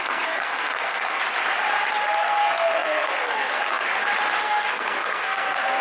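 Arena crowd applauding steadily, a dense patter of many hands clapping, with a few voices calling out over it around the middle.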